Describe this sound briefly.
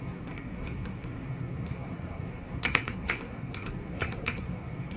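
Computer keyboard keys clicking in short clusters of quick presses, repeated Command-Z undo strokes, with pauses between the clusters, over a faint steady low hum.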